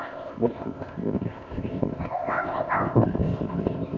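A dog barking several times over the chatter of people talking in the background.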